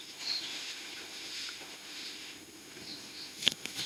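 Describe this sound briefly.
Legs wading through shallow water and reeds, sloshing and swishing.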